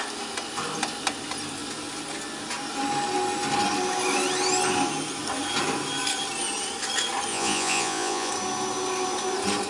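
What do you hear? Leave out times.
Raimondi tower crane's electric drive motors whining as heard in the operator's cab.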